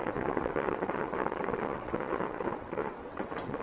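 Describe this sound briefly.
Fireworks display: a dense, continuous run of crackling pops and small bursts.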